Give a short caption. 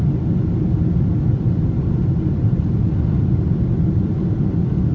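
Cabin noise of a Boeing 777-200ER climbing after takeoff: a steady low roar of its Rolls-Royce Trent engines at climb power and the air rushing past the fuselage, heard from a window seat over the wing, with a few faint steady hums above the roar.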